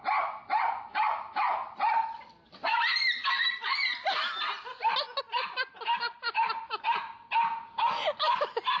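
A small dog barking over and over, first in a steady run of sharp barks about two and a half a second, then faster and more excited. The barking stops about a second before the end.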